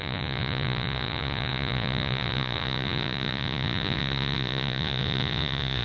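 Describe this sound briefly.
B-52H Stratofortress's eight TF33 turbofan engines at high power as the bomber rolls fast down the runway and passes.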